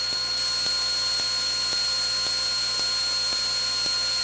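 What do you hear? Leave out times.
Steady in-flight cabin noise of a Cessna 172N: engine and airflow blended into an even hiss, with a thin steady high whine over it.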